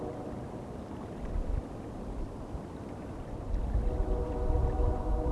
Otsego County Park, County Park Road, Gaylord, MN, USA - Elk River Train
recorded using a Zoom H1
16 February 2013